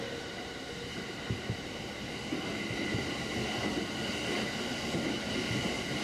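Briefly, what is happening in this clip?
Commuter train running at speed, heard from inside the carriage: a steady rumble of wheels on the rails.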